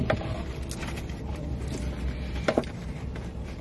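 Steady low rumble inside a parked car's cabin from its idling engine and running air conditioning, with a few short clicks from eating or handling food packaging.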